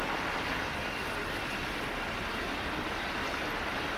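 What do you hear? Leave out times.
Road traffic on a city street: cars passing, a steady wash of engine and tyre noise.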